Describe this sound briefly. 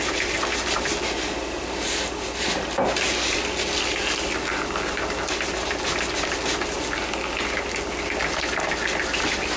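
Spatula stirring thick soap batter in a crock pot, working yogurt into it: soft scraping with small wet clicks.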